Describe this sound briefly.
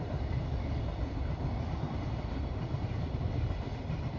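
Container freight train passing, hauled by a JR Kyushu EF81 electric locomotive: a steady rumble of wagon wheels on the rails as the long train of container wagons goes by.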